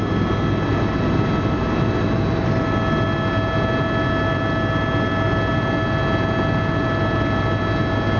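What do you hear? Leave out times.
Helicopter in steady cruise flight heard from inside the cabin: a constant low rotor drone with several steady whining tones over it.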